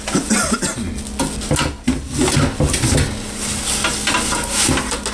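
Cloth bandoliers of loaded AR magazines being shifted and packed inside a large metal ammo can: fabric and strap rustling, with irregular knocks and clatters of the magazines against the can.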